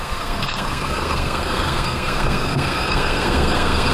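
Honda XR190L dirt bike's single-cylinder four-stroke engine running at low speed over a rutted dirt track, with two short thumps about two and a half seconds in; the engine grows louder about three and a half seconds in.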